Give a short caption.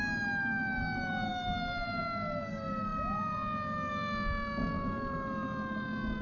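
Fire engine's mechanical siren wound up.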